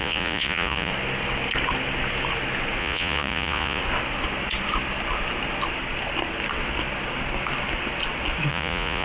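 Close-up eating sounds: chewing and biting of crispy pata (deep-fried pork leg) eaten by hand, with irregular small wet clicks and smacks. A faint low steady hum runs underneath.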